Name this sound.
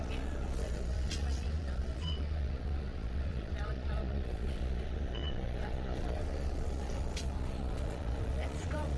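bus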